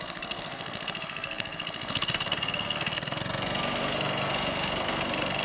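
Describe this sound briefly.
Single-cylinder diesel engine of a two-wheel walking tractor catching and running, with a fast, even firing beat.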